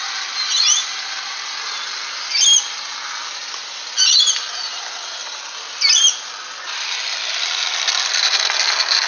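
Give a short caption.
1:24 scale model electric tram running on garden track, its motor and gearing whirring steadily.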